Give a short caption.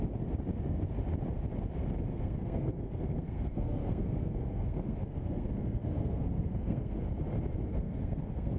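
Yamaha DragStar Classic motorcycle's V-twin engine running at steady cruising speed, a dull low rumble mixed with wind buffeting on the action camera's microphone.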